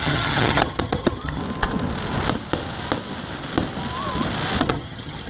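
Fireworks display: aerial shells bursting overhead in a string of about a dozen sharp bangs, some in quick runs of two or three, stopping about four and a half seconds in.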